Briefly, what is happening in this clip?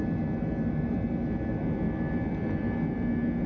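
Airbus A320-200's twin jet engines at takeoff power, heard inside the cabin over the wing: a loud steady rush with several steady whining tones through the takeoff roll and liftoff.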